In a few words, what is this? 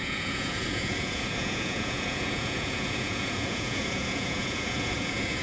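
balloon burner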